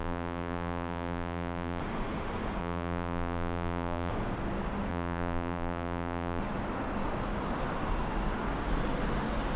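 Steady city street ambience: the even hum of traffic around an urban street.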